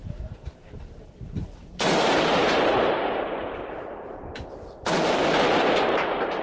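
Two rifle shots about three seconds apart, the first about two seconds in. Each is a sharp crack followed by a long rolling echo that fades over about three seconds, with a few faint clicks before the first shot.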